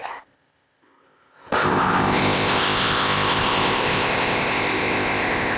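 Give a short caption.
Aerotech I205 rocket motor burning as the Estes Leviathan lifts off.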